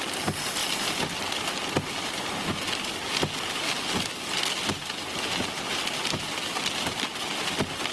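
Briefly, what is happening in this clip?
Heavy thunderstorm rain drumming on a car's roof and windshield, heard from inside the cabin.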